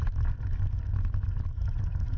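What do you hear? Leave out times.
Mountain bike riding fast over a dirt trail, heard through a bike-mounted action camera: a steady deep rumble of wind and vibration on the microphone, with scattered clatter and ticks from the bike jolting over bumps.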